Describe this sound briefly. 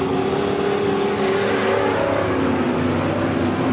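A pack of V8 dirt-track stock cars racing, several engines running hard at once. Their pitches rise and fall as the cars accelerate and lift through the turns and pass by.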